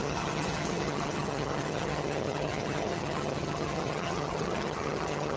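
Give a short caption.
Sikorsky UH-60 Black Hawk helicopter with twin turbine engines, running loud as it descends, hovers and lands.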